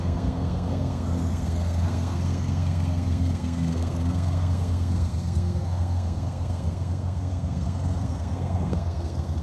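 A steady low mechanical hum with a few fainter overtones, unchanging throughout.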